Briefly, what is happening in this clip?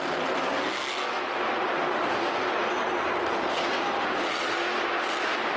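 Monster truck's supercharged V8 engine running at high throttle, loud and steady, revving up as the truck accelerates into a jump over a row of cars and a bus.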